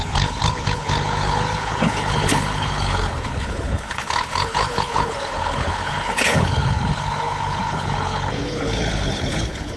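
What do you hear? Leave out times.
Diesel tractor engine working under load as it pushes an uprooted tree stump through soil, with a steady high whine over the engine and a few sharp knocks now and then.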